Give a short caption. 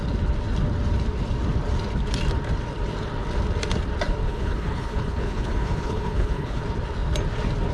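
Steady low rumble of street and wind noise on the microphone while on the move, with a few sharp clicks scattered through it and a faint steady whine.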